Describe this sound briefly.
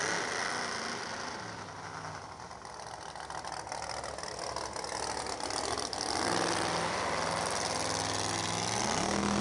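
Monster truck engine revving hard in repeated loud surges as the truck drives up onto and over a car.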